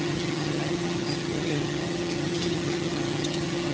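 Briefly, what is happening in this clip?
Steady mechanical hum of aquarium equipment, holding one constant tone with a weaker lower tone beneath it.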